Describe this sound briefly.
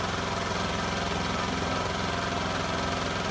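Small single-cylinder petrol engine of a Kellfri towable backhoe running steadily while the backhoe digs.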